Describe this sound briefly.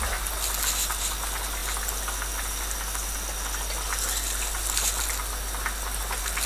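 Thick taro curry sizzling and bubbling in a nonstick frying pan, with a wooden spoon stirring through it and now and then scraping the pan.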